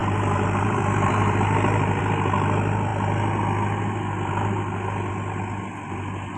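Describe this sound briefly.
JCB backhoe loader's diesel engine running under load as the machine pushes and levels soil with its front bucket.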